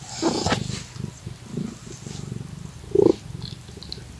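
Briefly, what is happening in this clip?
Domestic cat purring softly, a faint low rumble.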